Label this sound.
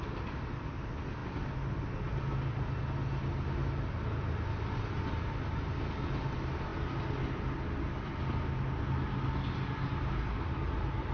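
freight train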